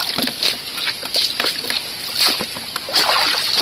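Splashing and squelching in shallow muddy water as rubber boots wade through it and hands work in the mud, in irregular short strokes.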